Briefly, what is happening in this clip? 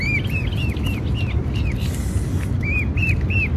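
Bird calls: short arched chirping notes, some single and some in quick runs of four or five, over a steady low rumble.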